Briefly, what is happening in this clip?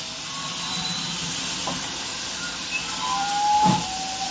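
GWR Small Prairie 2-6-2 tank locomotive No. 5526 standing in steam, hissing steadily.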